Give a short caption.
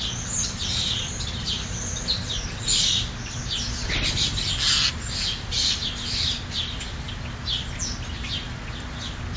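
Small birds chirping.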